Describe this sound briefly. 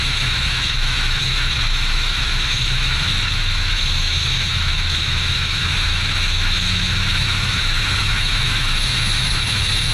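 A Volvo sedan driving at steady speed: a low engine hum with tyre and wind noise, over a constant high hiss.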